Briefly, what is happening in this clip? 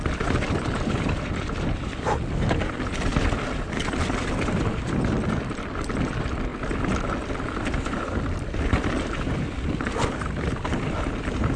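Mondraker Level RR e-mountain bike riding fast downhill over a stony trail: continuous rumble of the tyres on gravel and rattle of the bike, with a few sharp knocks from impacts.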